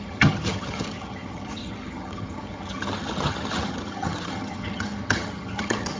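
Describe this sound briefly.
Plastic fish-transport bag of water being handled in and over a styrofoam box: irregular crinkling, rustling and small knocks.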